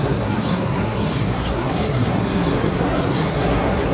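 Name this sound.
birds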